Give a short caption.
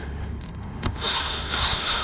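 Spinning reel whirring as a big blue catfish is fought on the line.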